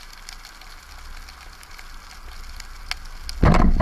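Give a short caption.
Underwater speargun shot.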